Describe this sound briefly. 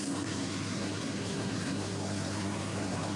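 Aquarium water trickling and splashing steadily, as from a filter outflow, over a steady low motor hum.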